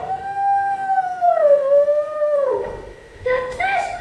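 A single long wolf-like howl, held for over two seconds, wavering and then sliding down in pitch before it breaks off.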